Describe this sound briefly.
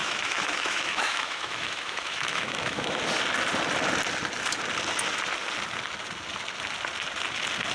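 Cannondale mountain bike rolling down a dirt single-track: a continuous crackling rush of tyres on dirt and gravel with wind on the helmet microphone, broken by a few sharp clicks.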